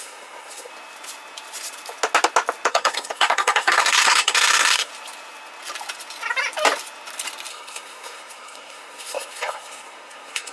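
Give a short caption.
Scattered light clicks and taps of marble mosaic tile sheets being handled and pressed onto the wall.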